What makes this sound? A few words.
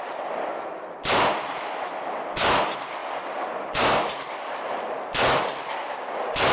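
pistol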